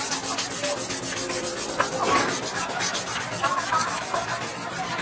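A wooden cricket bat blade being sanded by hand: rapid, even back-and-forth scratchy strokes of abrasive on wood.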